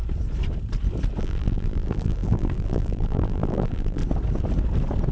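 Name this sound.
mountain bike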